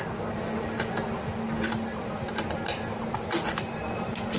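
Irregular small clicks and scrapes of long-nose pliers gripping and turning the lock nut on a plastic wall clock movement, a dozen or so sharp ticks at uneven spacing, the loudest near the end, over a steady low hum.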